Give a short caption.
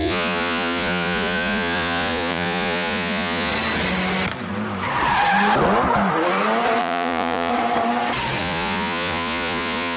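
Ford Fiesta rally car's turbocharged four-cylinder engine revving hard up and down through rapid gear changes while its tyres squeal and skid in long drifts. The sound jumps abruptly several times between shots.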